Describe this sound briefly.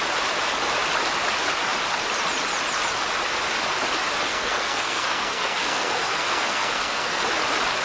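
Shallow rocky creek rushing and babbling over a riffle of stones, a steady, unbroken sound of running water.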